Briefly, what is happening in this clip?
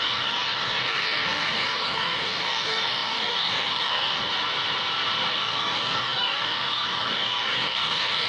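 Sawmill band saw running and cutting rain tree wood into slices.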